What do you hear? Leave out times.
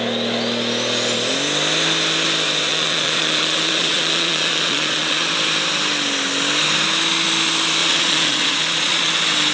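Turbocharged Case IH light super stock pulling tractor at full throttle, dragging a weight-transfer sled.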